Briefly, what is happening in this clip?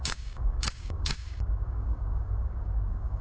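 FX Impact M3 air rifle being fired at a paper target.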